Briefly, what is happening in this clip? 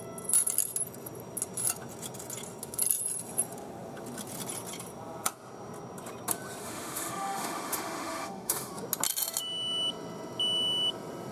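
Coins clinking as they are fed into a ticket vending machine, with scattered sharp clinks.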